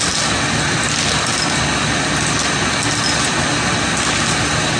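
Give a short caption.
Vacuum cleaner running over carpet, sucking up confetti that crackles and rattles through it in scattered sharp ticks.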